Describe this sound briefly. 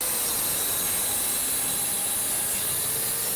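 Bosch plunge track saw running loud and steady as it rips a tapered jamb extension leg along its guide rail.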